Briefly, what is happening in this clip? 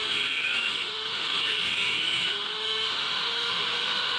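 Handheld angle grinder cutting through the steel bead wire of a car tyre at the edge of an alloy rim: a steady motor whine that wavers slightly under load over a hissing grind.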